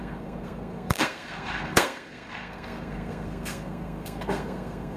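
Two sharp shotgun reports about a second apart over a steady low background, with a smaller crack near the end.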